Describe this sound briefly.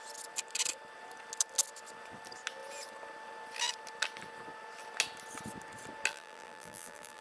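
Scattered clicks, knocks and rattles of hand work on a wooden pen frame and wire cattle panel.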